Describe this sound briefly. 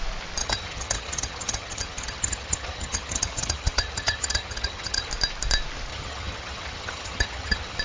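A glass of milk tapped in quick, light, irregular taps, each with a faint bright ring of the glass.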